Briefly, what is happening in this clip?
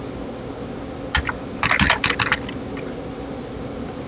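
Typing on a computer keyboard: a few quick runs of keystrokes separated by short pauses.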